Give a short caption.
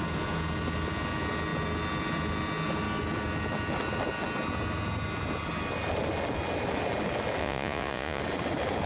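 Thruster TST microlight's engine and propeller running loud and steady, heard from inside the open cockpit with wind rushing past the microphone.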